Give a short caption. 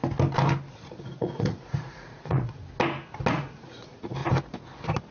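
Chef's knife chopping a dark chocolate bar on a wooden cutting board: repeated sharp knocks of the blade striking the board.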